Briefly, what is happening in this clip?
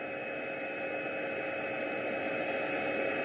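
Automatic book box assembly machine running: a steady hum with a few held tones over a hiss, slowly growing louder.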